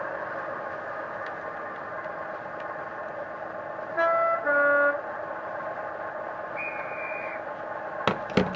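DCC sound decoder in a Dapol OO gauge Class 121 model railcar playing a diesel engine idling through the model's small speaker. Two horn blasts on different notes come about three and a half and four and a half seconds in. A short high tone follows, then two sharp clicks near the end.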